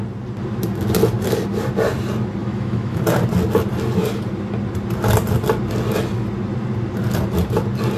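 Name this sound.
bread knife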